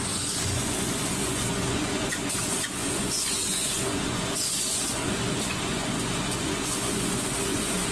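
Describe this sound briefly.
Automated pine-board drilling and dowel-inserting machine line running, with a steady motor hum and a constant tone.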